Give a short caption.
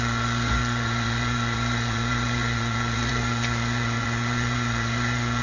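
Vacuum pump running steadily with an even hum, pulling a deep vacuum on a refrigerant manifold gauge set.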